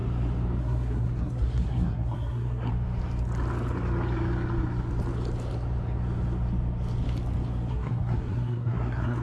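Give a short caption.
Sportfishing boat's engine running steadily with a low, even hum.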